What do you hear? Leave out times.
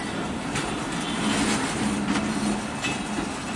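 Bangladesh Railway passenger coaches rolling past close by, their wheels clattering irregularly over the rail joints.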